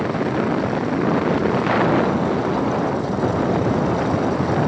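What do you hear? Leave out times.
Wind rushing over the microphone of a moving vehicle, over steady road and engine noise, with a few stronger gusts.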